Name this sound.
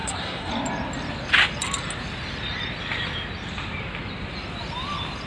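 bird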